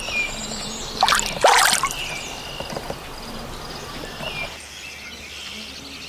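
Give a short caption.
River ambience with birds singing, broken by short water splashes and sloshing, some of it near the microphone.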